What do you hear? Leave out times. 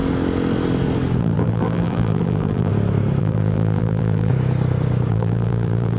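Honda Vario 150 scooter's single-cylinder engine running through an F2Racing CL.LONG aftermarket exhaust while riding in traffic. The engine pitch rises and falls several times as the scooter speeds up and eases off.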